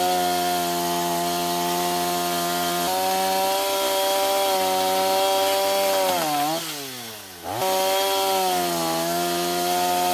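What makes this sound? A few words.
chainsaw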